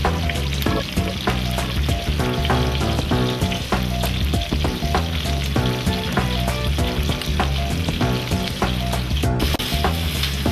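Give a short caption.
Thin aubergine slices frying in hot olive oil in a pan: a steady sizzle full of small crackles.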